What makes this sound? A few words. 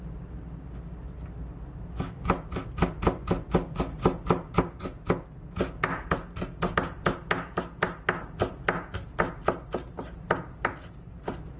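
knife chopping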